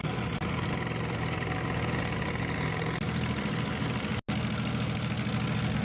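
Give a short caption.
A motorboat engine running steadily, a low hum with water and wind hiss over it, breaking off for an instant a few times.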